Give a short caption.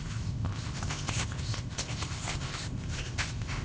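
Construction paper rustling and crinkling as a paper strip is pushed and slid over and under the strips of a paper weaving loom: a run of irregular scratchy rustles and small crackles.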